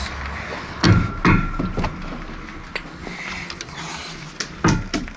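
A few sharp knocks during building work: two close together about a second in, and another about four and a half seconds in.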